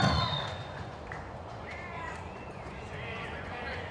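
A loud, high call falls away and ends in the first half second, with a low rumble under it. After that there are indistinct background voices of people talking.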